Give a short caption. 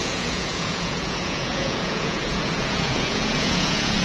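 A vehicle engine running steadily at idle, a constant mechanical hum and hiss with no changes in speed.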